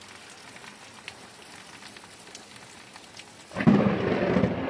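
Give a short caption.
Heavy rain pouring down with a steady hiss.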